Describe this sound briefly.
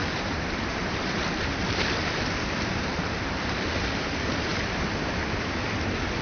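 Rapids of the St. Croix River in flood, the white water rushing steadily.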